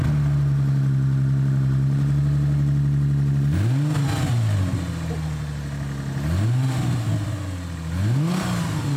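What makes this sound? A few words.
car engine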